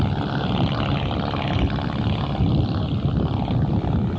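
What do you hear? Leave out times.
Steady low rumble with the drone of model airplane engines flying at a distance.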